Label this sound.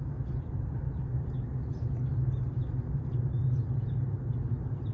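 vehicle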